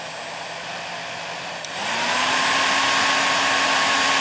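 Hair dryer running; about two seconds in it is switched to a higher setting, and its hum steps up in pitch and gets louder.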